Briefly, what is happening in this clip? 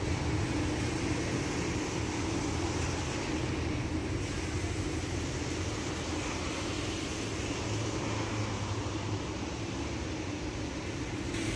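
Road traffic on a wet road: buses and cars passing with engines running and a steady hiss of tyres on the wet tarmac.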